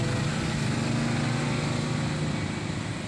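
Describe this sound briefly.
Road traffic: a steady roar of tyres and engines.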